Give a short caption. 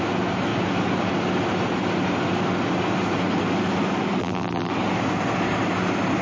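Vermeer TG400 tub grinder's diesel engine running steadily at speed: a loud, even drone with a constant hum.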